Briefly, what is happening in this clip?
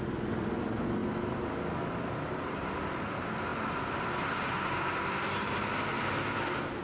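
Busy road traffic with motor vehicles passing.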